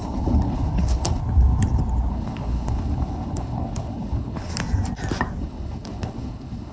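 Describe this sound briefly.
Mostly near silence, with faint scattered clicks and light scraping from small metal watch parts being handled: the mainspring barrel of a Seiko 4R57A movement.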